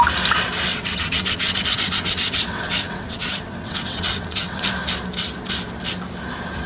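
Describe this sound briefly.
A wet sponge scourer rubbing over a Wedgwood Jasperware box while it is rinsed, with water dripping.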